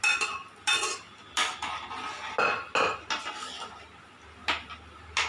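A metal ladle clanking against a stainless steel pot while peas are stirred into a thick gravy: about seven sharp, ringing knocks at irregular spacing, with soft scraping between them.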